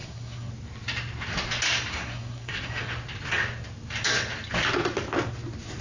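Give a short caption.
Plastic milk jug handled at a table: its screw cap twisted off.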